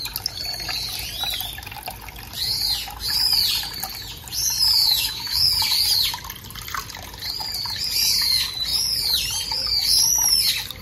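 Small birds calling, a run of short high chirps that rise and fall, coming in clusters, over a low steady wash of hot-spring water running from the stone bath's spout.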